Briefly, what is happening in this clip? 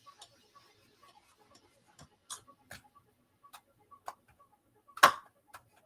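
Scattered light clicks and taps of a fork and fingers against the bowls as croquettes are coated in egg batter and breadcrumbs, irregular.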